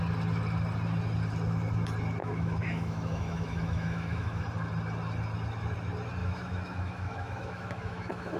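1953 Ford Golden Jubilee tractor's four-cylinder engine running steadily, a low drone that slowly fades as the tractor pulls away, with a single sharp click about two and a half seconds in.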